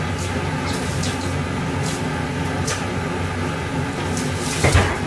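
Steady kitchen background hum with a few faint clicks, and a single sharper knock about four and a half seconds in, like a cupboard door or a dish being handled off to the side.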